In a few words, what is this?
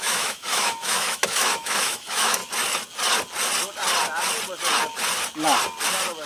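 hand saw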